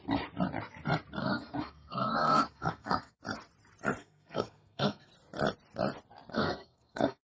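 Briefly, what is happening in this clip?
Wild boar calls: many short calls in quick succession.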